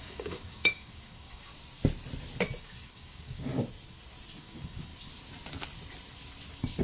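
Food sizzling steadily in a frying pan, with scattered sharp knocks and clatters of utensils and handling, the loudest cluster about seven seconds in.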